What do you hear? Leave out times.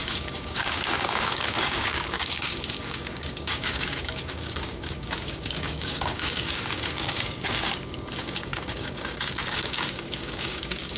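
Plastic wrapper crinkling and crackling as it is handled, in irregular bursts throughout.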